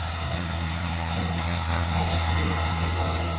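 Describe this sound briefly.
Sonalika DI-50 RX tractor's diesel engine running steadily under load while its rotary tiller churns through dry soil.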